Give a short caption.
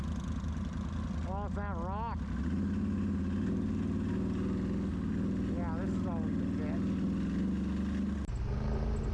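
ATV engines running.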